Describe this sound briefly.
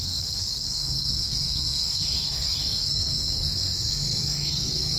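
A steady, high-pitched insect chorus running without a break, over a low rumble.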